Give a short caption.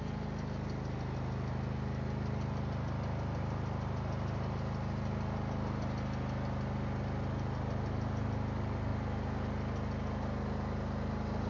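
Craftsman lawn tractor engine running steadily as it drives, with a rushing haze of gravel under the tyres and the towed land plane.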